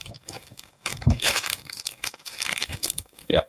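Paper rustling and crinkling in short, irregular scrapes as a watercolour painting on paper is handled and brought out. A single spoken "yeah" comes near the end.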